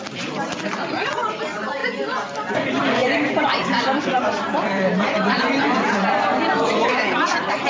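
Many voices talking over one another in a large room: workshop participants chattering in small-group discussions around tables. It grows louder about three seconds in.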